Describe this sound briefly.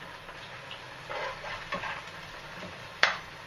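Burger patties sizzling faintly in a frying pan.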